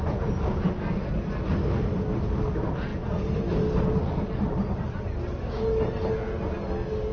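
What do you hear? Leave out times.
Singapore MRT train running at speed, heard from inside the car: a steady low rumble from the wheels and track, with a sustained motor whine.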